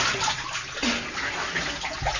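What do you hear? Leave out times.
Muddy water sloshing and splashing in a small cave sump pool as a caver wades and dives through it. The sound starts faint.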